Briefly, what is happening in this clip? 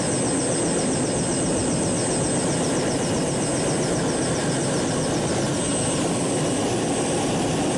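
Helicopter engine and rotor running loudly and steadily, heard from inside the cabin.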